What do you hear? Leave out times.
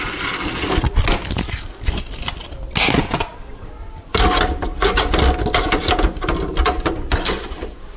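A CD and its plastic case being handled: irregular plastic clicks and rattles.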